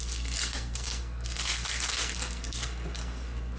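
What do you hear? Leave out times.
Foil wrappers of Panini Certified football card packs crinkling as the packs are torn open and the cards slid out, in irregular rustles and crinkles.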